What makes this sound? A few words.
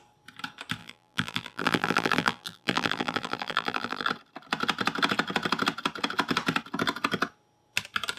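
mechanical keyboard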